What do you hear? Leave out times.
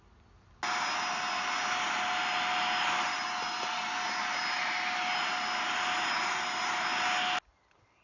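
Vacuum cleaner running with a steady high whine.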